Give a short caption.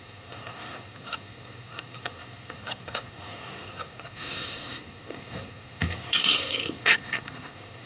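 Small metal hand tools scraping and ticking against a circuit board.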